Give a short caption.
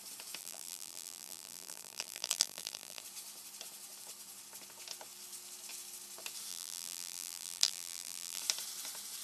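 Ground pork frying in oil in a nonstick wok, sizzling steadily while a wooden spatula stirs it, with frequent sharp scrapes and taps of the spatula on the pan.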